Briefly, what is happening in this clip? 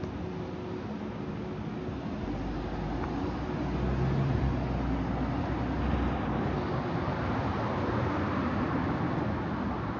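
Road traffic: a vehicle drives past.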